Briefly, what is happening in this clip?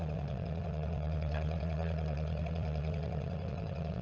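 Loader tractor's engine running steadily.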